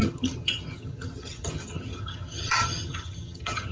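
Close-miked eating sounds: soft chewing and mouth noises, with scattered small clicks of metal forks against plates and one sharper click about two-thirds of the way through.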